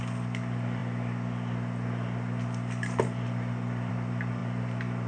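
Handheld heat gun running with a steady hum from its fan motor as it is played over a battery pack's heat-shrink wrap; a small knock about two and a half seconds in.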